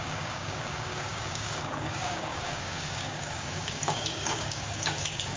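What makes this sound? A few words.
frying oil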